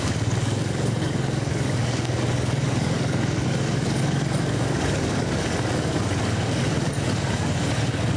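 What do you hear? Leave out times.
Motor scooter's small engine running steadily as it rolls slowly through traffic, with road and wind noise over it.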